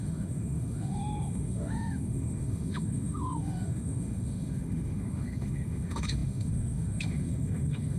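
Baby monkeys giving short, high, arching coos and squeals, one after another, with a few sharper falling shrieks in the second half, over a steady low rumble.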